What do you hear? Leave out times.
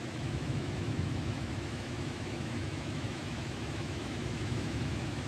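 Steady rain falling in a storm, an even hiss.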